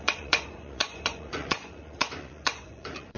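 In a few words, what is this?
metal tools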